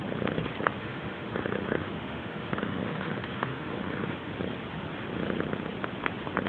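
A cat purring faintly and steadily, the purr swelling and fading with each breath about once a second. A few small clicks sound over it, the sharpest about half a second in.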